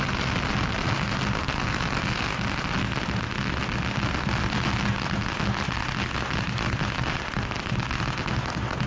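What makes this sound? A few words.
firecrackers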